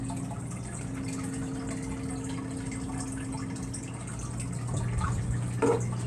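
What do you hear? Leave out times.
Steady trickle of water from an aquarium filter over a low steady hum.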